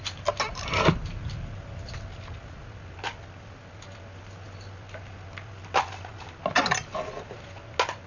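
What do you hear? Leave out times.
Kraft paper and a plastic set square being handled on a paper cutter's board: irregular taps and clicks, with paper sliding and rubbing in a few louder scrapes.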